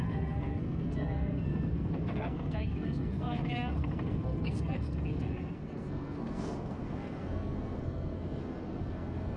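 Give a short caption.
Steady low rumble and hum of a moving train heard inside the passenger carriage.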